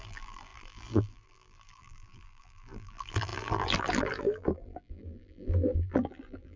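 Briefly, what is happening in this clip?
Muffled underwater sound of sea water washing and gurgling around a submerged camera as it moves over the seabed.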